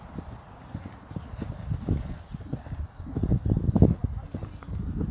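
Horse's hooves thudding on turf at a canter, growing louder as it draws near and loudest about three and a half seconds in.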